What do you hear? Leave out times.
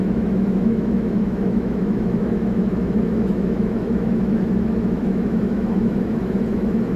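R44 subway train standing at the platform, giving off a steady low hum from its onboard equipment while it waits.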